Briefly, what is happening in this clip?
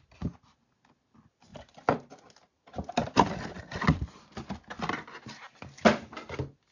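Foil wrapper of a Topps Holiday baseball card pack crinkling and tearing as it is opened, with the cards handled; irregular crackling comes in several spells with short quiet gaps between.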